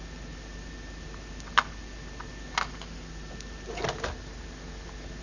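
Clicks on a laptop used to scroll and run a notebook: two sharp single clicks about a second apart, then a quick cluster of softer clicks near the end.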